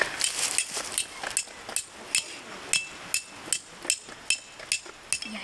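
A tent peg for a tarp guy line being hammered into gravelly ground: a steady run of about fourteen sharp strikes, roughly two and a half a second, each with a brief ringing tone, stopping shortly before the end.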